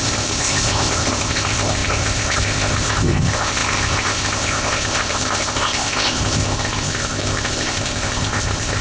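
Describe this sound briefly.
Gravy simmering in a steel kadhai over a gas flame: a quiet, steady bubbling hiss. A few soft plops and knocks come as lumps of gram-flour pakora batter are dropped into it by hand.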